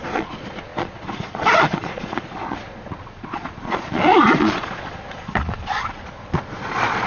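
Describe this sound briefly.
A backpack's zipper being worked open, with the bag's fabric rustling and its contents being rummaged through, in several separate bursts with a few sharp knocks.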